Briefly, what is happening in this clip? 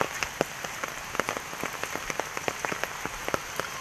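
Steady typhoon rain falling, with a dense, constant scatter of sharp individual drop hits close by.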